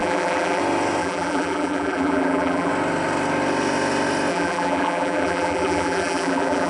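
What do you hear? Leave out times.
Wei Jie WJ-30P thread winding machine running steadily on its timer, its electric motor driving the winding spindles with an even whir of many steady tones.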